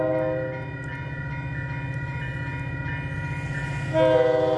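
MBTA commuter diesel locomotive's air horn blowing as the train nears a grade crossing: one blast ends a little under a second in, and after a pause filled by the low rumble of the approaching train, a second louder blast starts just after four seconds in.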